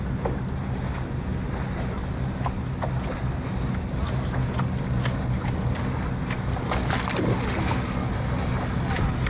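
Wind rumbling on the microphone over water lapping at a kayak hull, with scattered small clicks and knocks, most of them bunched together a little after the middle.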